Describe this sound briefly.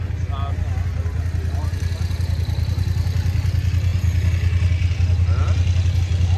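Night street ambience.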